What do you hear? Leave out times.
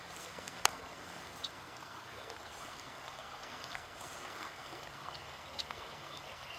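Small creek running steadily.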